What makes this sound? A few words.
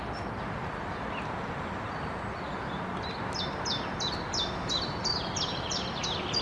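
songbird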